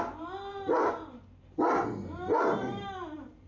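Long-coated German Shepherd barking about five times in quick succession, loud barks that each trail off into a falling, howl-like tail.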